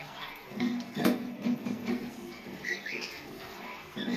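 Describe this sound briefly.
White-bellied caique gnawing at a walnut shell with its beak, with rasping stretches and a couple of sharp cracks. Short high bird chirps come and go.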